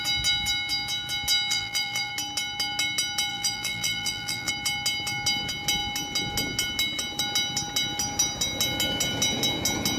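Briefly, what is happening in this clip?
Railway level-crossing warning bell ringing in a fast, even rhythm, starting and stopping abruptly.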